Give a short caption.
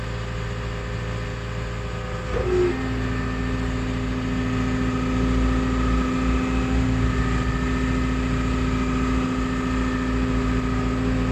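Walking excavator's engine running under digging load: a steady low drone with a hydraulic whine made of several steady tones.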